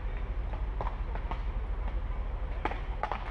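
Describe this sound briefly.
Beach tennis paddles striking the ball.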